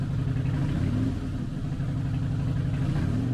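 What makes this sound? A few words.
motorcycle engine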